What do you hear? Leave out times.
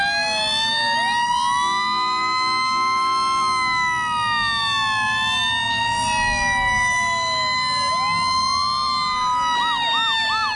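Several fire engine sirens sounding at once, rising and falling in slow overlapping glides.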